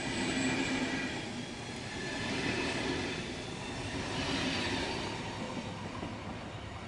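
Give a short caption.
Train running through the station: wheels clattering over the rail joints.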